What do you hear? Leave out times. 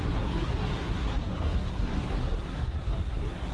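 Ocean surf breaking and washing in, from chest-high typhoon swell.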